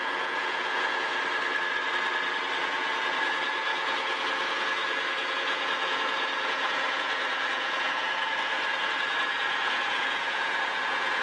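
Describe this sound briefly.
Fritz Werner tool-room milling machine running under power: a steady, unchanging mechanical hum with a constant high whine.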